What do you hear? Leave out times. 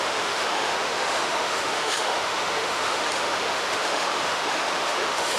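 Steady rushing of a river, with a few small clicks.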